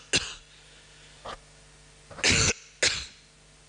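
A person coughing in two fits: a couple of sharp coughs at the start, a small one about one and a half seconds in, then a longer, louder cough about two and a half seconds in followed by one more.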